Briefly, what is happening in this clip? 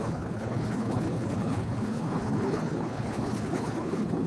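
Bamboo train (norry) running along the rails: its small lawn-mower-type engine drones steadily under the clatter of the wheels over the track.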